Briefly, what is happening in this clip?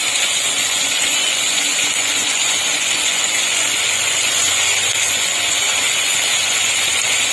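Chopped onions sizzling in hot oil in an iron kadai, a steady hiss.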